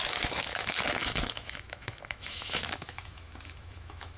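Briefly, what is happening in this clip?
Plastic-foil wrapper of a Panini Prizm Premier League trading-card pack crinkling and tearing as it is ripped open by hand.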